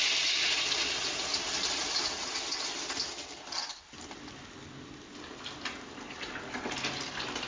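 Water poured onto hot roasted soybeans, hissing loudly and fading over about four seconds with small crackles. After a sudden drop, a quieter stretch of faint trickling and crackling follows.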